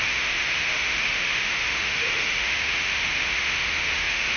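Steady outdoor background hiss with no distinct events.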